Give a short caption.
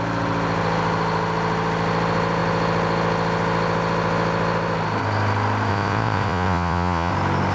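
The sawmill's power engine starts and runs.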